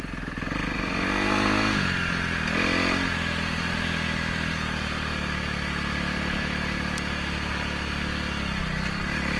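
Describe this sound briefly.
Trail bike engine running while being ridden. Its pitch rises and falls as the throttle is opened and eased, with a few sharper revs along the way.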